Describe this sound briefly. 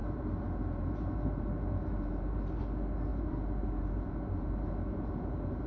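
Passenger train running, heard from inside the carriage: a steady low rumble of wheels on the track, with an electric motor whine that slowly falls in pitch.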